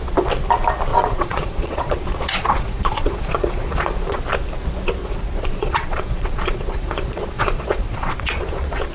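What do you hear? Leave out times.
Close-miked mouth sounds of a person chewing japchae, Korean stir-fried glass noodles with vegetables and beef: a steady stream of small wet clicks and smacks.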